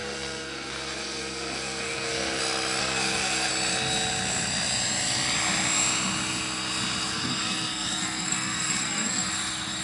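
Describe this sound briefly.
Kasama Srimok 90 electric RC helicopter in flight: the whine of its brushless motor and the rotor blades.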